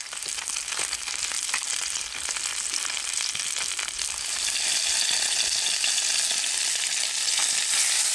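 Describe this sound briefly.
Whole trout frying in a hot stainless steel pan over a campfire: a steady, loud sizzle with a few faint crackles.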